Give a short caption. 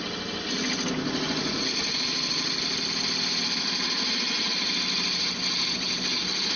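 Parting tool cutting into a wood blank spinning on a lathe, a continuous scraping hiss of the cut.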